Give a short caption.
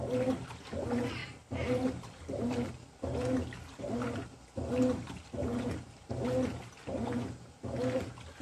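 Consul 13 kg top-load washing machine agitating a queen-size duvet on its duvet cycle.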